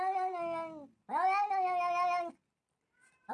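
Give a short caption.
A cat meowing: four long, drawn-out meows with short gaps between, the first already under way.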